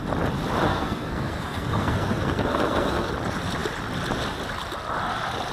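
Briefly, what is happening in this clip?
Gusty wind buffeting the microphone over the wash of choppy lake water.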